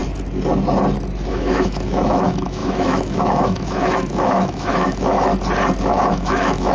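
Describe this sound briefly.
Plastic spirograph gear rolling round inside a toothed plastic ring, its teeth clicking along the ring while the pen tip scratches the paper: an even, rapid rhythm of scratchy strokes.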